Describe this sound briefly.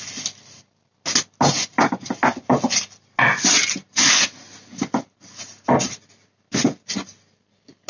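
Wooden rolling pin rolling out pastry dough on parchment paper: short, irregular strokes of rubbing and knocking against the worktop.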